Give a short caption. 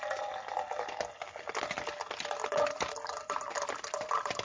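Hot blueberry tea poured from a pot into a metal canteen cup.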